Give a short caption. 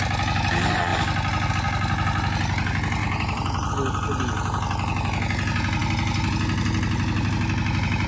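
Single-cylinder diesel engine of a walking tractor (power tiller) running steadily while it ploughs a paddy field, its sound changing abruptly a few times.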